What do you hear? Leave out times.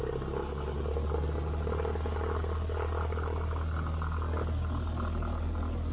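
Cessna 172's piston engine and propeller heard from inside the cockpit.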